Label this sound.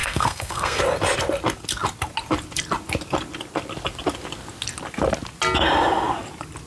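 chewing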